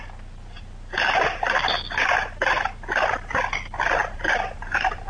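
Wooden pump fire drill, its spindle grinding against a wooden hearth board in quick strokes, about three a second, starting about a second in. This is friction fire-lighting, drilling to build an ember.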